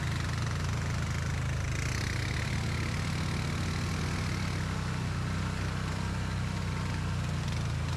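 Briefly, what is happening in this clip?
Can-Am Outlander 1000 ATV's V-twin engine running steadily at low revs.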